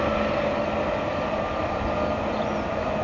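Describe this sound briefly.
Departing Rotem Silverliner V electric multiple-unit train pulling away into the distance: a steady rail rumble with a faint electric whine that climbs slowly in pitch as it accelerates, slowly fading.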